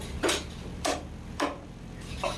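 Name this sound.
meat chopping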